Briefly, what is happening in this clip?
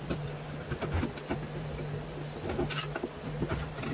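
Irregular clicks and clacks of a telephone bell set being taken apart by hand.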